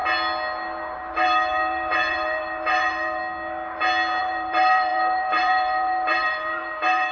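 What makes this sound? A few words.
church bell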